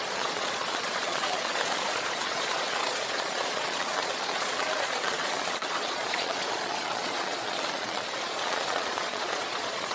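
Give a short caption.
Muddy floodwater of a swollen river rushing across flooded land, with rain falling: a steady, even rushing hiss.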